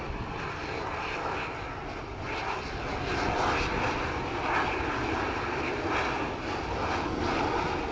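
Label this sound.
jet aircraft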